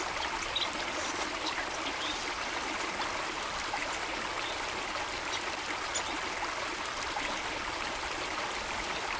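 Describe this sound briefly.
Small waterfalls cascading into a stream: a steady rush and trickle of flowing water.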